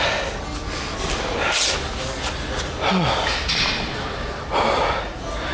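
A man breathing hard after a strenuous lifting set: about five heavy, noisy breaths, one of them a short falling groan about three seconds in.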